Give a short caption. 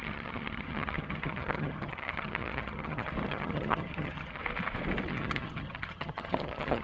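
Mountain bike rolling over a rocky dirt trail: tyres crunching over gravel and rock, with many small clicks and rattles from the bike as it jolts over the stones.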